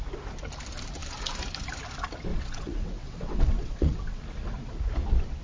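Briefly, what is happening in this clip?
Wind buffeting the microphone over water slapping against the hull of a small fishing boat on choppy sea.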